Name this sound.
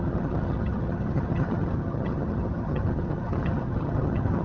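turn signal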